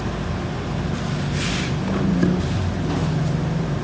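Steady low hum with a brief scrape of hand and tool on the excavator swing motor's housing a little under halfway through.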